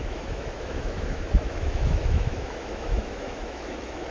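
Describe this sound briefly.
Shallow mountain river rushing over a rocky riffle, a steady hiss of flowing water, with gusts of wind buffeting the microphone.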